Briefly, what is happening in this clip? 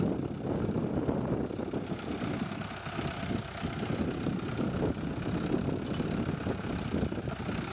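Ford Major tractor engine running steadily and evenly under load while pulling a plough.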